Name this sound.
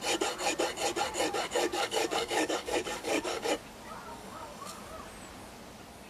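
file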